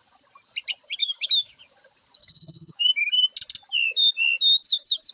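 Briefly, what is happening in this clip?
Brown-chested jungle flycatcher (sikatan rimba dada coklat) singing loudly and openly ('ngeplong').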